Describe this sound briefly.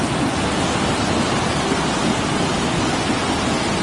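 Floodwater rushing in a fast muddy torrent, a steady churning noise.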